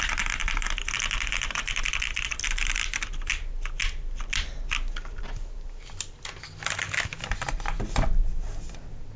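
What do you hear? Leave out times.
Typing on a Matrix 8XV2.0 Add mechanical keyboard with lubed Cherry MX retooled black linear switches on an aluminium plate.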